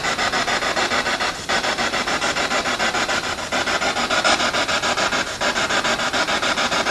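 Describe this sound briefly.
Ghost-hunting spirit box sweeping through radio stations: a steady static hiss chopped into rapid, even pulses.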